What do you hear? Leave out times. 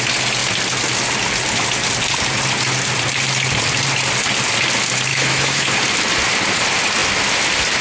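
Heavy rain falling steadily.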